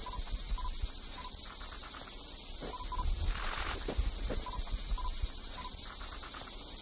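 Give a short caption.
A steady, high-pitched chorus of insects, a continuous shrill buzz without pause, with a low irregular rumble underneath.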